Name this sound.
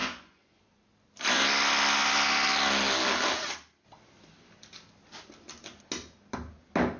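power drill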